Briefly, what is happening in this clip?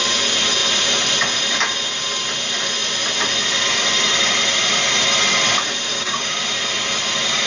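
Drill press running steadily while its bit drills into an aluminum casting, cutting an undersize hole ahead of a 3/16-inch reamer. There are a few brief clicks.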